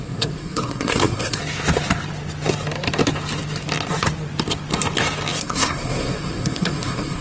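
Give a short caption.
Hands handling Ford S-Max gear-knob parts and the gearshift gaiter: irregular small clicks and taps of plastic pieces and hand tools, with light rustling of the gaiter material, over a steady low hum.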